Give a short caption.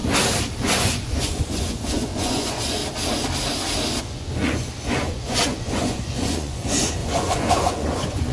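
Self-serve car wash high-pressure spray wand blasting water onto the car's windows and body, heard from inside the car: a hiss with rapid, uneven spattering of water on the glass over a low steady rumble.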